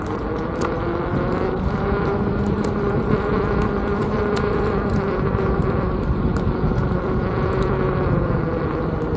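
Veteran Sherman S electric unicycle's hub motor whining steadily while riding, its pitch drifting slightly with speed, over wind rumble on the microphone and a few small clicks.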